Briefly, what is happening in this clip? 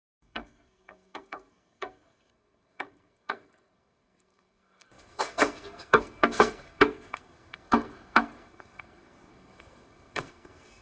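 Knuckles knocking on a house window: a few light, scattered knocks.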